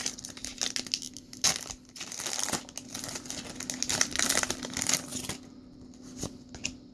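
Foil wrapper of a Pokémon XY Evolutions booster pack being torn open and crinkled: dense crackling for about six seconds, then a few soft clicks.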